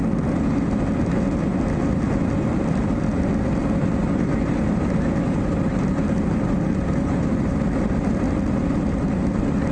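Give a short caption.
Airbus A320-200's jet engines and a steady rumble heard from inside the passenger cabin as the airliner rolls along the runway. The drone holds level, with no rise or fall.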